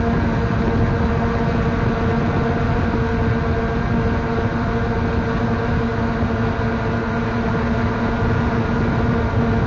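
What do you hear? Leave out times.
3DR Solo quadcopter's motors and propellers humming steadily in flight, picked up by the camera on board: a constant buzzing hum over a steady rushing noise.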